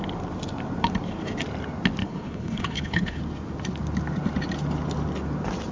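Small scattered clicks and rubbing as thumbs bend a polymer arm and press its head into a notch on a Merkel RX Helix rifle's action.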